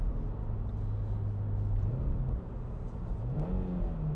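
Toyota GR86's 2.4-litre flat-four, through an aftermarket Cobra exhaust, running steadily on the road. About two seconds in the revs rise briefly and drop back, and near the end they rise again and settle higher: a rev-matched downshift.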